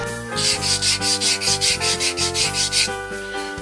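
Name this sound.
sandpaper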